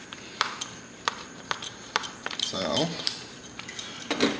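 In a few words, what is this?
hand tools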